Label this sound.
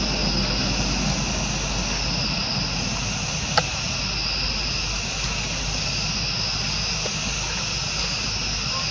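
insects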